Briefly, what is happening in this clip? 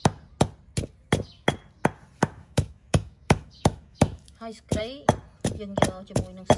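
Stone pestle pounding in a heavy stone mortar.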